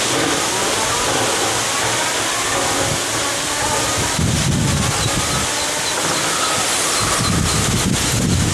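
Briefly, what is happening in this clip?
Distant narrow-gauge steam locomotive moving slowly closer, with a steady hiss of steam over outdoor ambience. A few low rumbling gusts come through, along with faint short chirps repeating throughout.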